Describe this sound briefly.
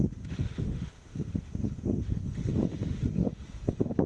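Wind buffeting the microphone in loud, uneven gusts over the rushing rumble of water pouring through a dam's open spillway gates.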